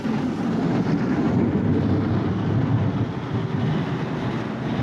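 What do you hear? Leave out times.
Hyundai skid-steer loader's diesel engine running under load, a steady rumble, as its bucket works through packed snow, ice and rubble on the road.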